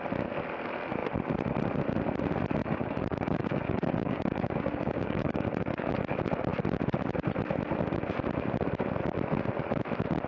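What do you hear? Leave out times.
Off-road trail motorcycle running along a rough dirt track, its engine note mixed with a continuous rapid crackle and knocking from the bumpy ride.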